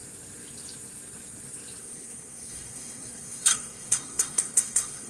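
Kitchen tap running steadily into a sink. About two-thirds of the way through comes a quick run of about six sharp clinks with a brief ring, like kitchenware knocking together.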